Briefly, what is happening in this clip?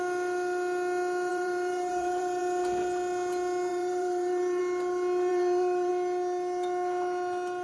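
The hydraulic power unit of an SP Industries VB-60 vertical cardboard baler running, a steady droning whine with a few even overtones that swells and eases slightly but holds its pitch.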